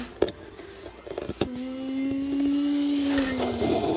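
A person hums a steady engine-like drone for about two seconds, its pitch rising a little and then falling, imitating a plane taking off as a toy jet is flown by hand. A sharp knock comes just before, and another about a second later, as the plastic toy taps a hard surface. A breathy rushing noise swells near the end.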